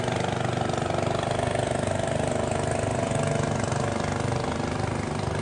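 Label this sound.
engine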